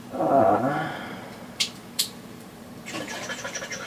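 Two sharp little clicks about half a second apart as a knife pries at a tight plastic fitting on a glass weight, with faint scraping near the end; otherwise near silence after a drawn-out 'uh'.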